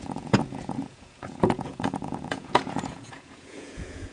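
Screwdriver turning screws into the metal video head drum assembly of a Sony SL-HF600 Betamax, giving several sharp metal clicks and taps amid light handling noise, the loudest clicks about a second apart.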